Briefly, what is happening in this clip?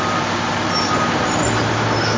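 The engine of a 1989 Al-Jon 400 metal baler running steadily and loudly. Its note changes several times as the load on it shifts.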